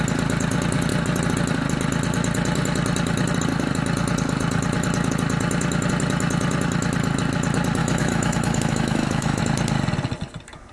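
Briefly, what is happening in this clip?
McCulloch 32cc two-stroke string-trimmer engine, converted for an RC plane and turning an 18x6 propeller, running steadily at a constant speed.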